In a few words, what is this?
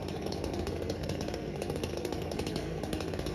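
chainsaw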